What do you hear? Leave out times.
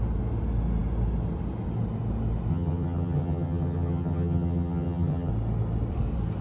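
Steady low machine hum and rumble, with a few short metallic clicks and ticks as needle-nose pliers pick at the crushed fins of an aluminium microchannel condenser coil.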